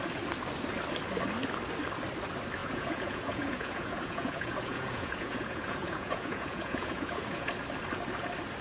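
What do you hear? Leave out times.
Outdoor countryside ambience: a steady hiss.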